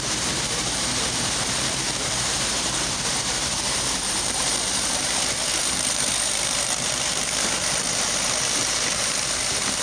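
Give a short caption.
Narrow-gauge forest railway train under way: the locomotive's engine drones steadily under the running noise of the wheels on the track, heard from an open carriage.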